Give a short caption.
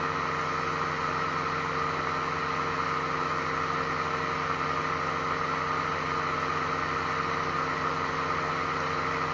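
Small aircraft's engine running steadily in flight, a constant drone that holds the same pitch throughout.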